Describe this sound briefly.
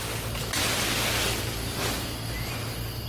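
Insects droning steadily, with a few sharp knocks scattered through as a machete chops at lychee branches.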